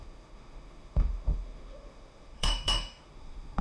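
A metal spoon knocking against a ceramic bowl while soybean paste is spooned onto chopped chilies: two dull knocks, then two sharp clinks about a third of a second apart that ring briefly, and a light click near the end.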